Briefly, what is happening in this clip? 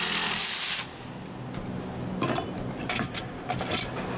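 A power tool running loud in two long runs.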